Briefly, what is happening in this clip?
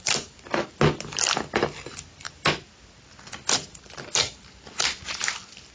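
Hands kneading and pressing glossy slime in a glass dish.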